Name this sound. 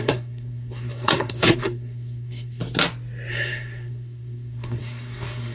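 ink cartridge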